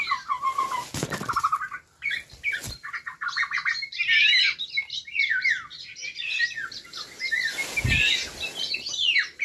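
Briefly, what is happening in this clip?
Birds chirping and calling, with quick trills and varied chirps throughout. Foliage rustles and there are a few handling knocks.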